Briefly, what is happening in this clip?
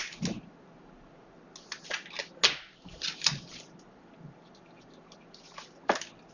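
Trading card packs and cards being handled.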